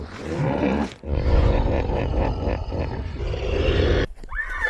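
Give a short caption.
Horses neighing and whinnying a few times.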